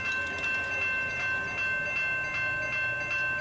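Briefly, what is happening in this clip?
Railroad crossing warning bell ringing in an even, steady rhythm.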